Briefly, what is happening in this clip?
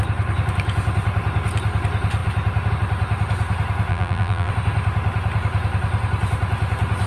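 A small engine running steadily at constant speed, with an even rapid pulse and no change in pitch.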